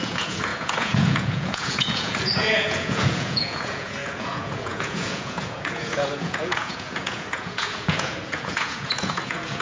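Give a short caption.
Table tennis rallies: the plastic ball clicking off bats and the table in quick, irregular exchanges, with indistinct voices in the background.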